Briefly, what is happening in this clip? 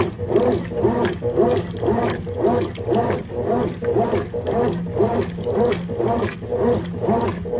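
Consul CWE13 top-loading washing machine agitating a duvet on its stain-removal cycle: water sloshing and churning with each short, even agitator stroke.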